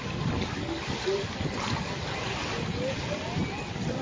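Pool water sloshing and lapping as a child wades and moves her arms through it, with faint voices in the background.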